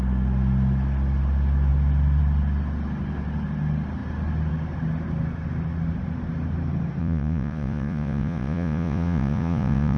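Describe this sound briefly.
CrossCountry Voyager diesel multiple unit departing, its underfloor diesel engines working under power with wheel and rail noise as it pulls away past the platform.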